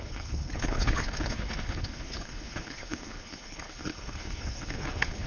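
Enduro mountain bike riding fast down a dirt singletrack: a steady rumble of tyres and wind on the microphone, with many small clicks and rattles from the bike over bumps and a sharp knock right at the start.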